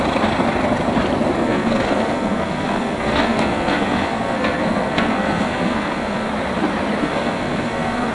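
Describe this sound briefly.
NMBS series 71 diesel shunting locomotive.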